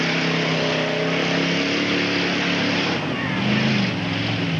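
A mud-bog race car's engine running hard at high revs as it drives through a mud pit. Its pitch dips and rises again about three and a half seconds in.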